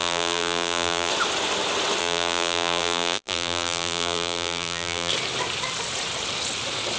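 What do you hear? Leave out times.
Grasshoppers deep-frying in a wok of hot oil.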